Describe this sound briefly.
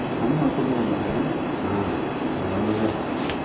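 Steady night chorus of crickets chirring.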